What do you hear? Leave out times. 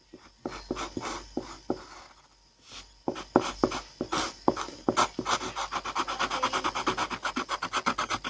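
Pencil scratching on paper in runs of quick short strokes, with pauses between them.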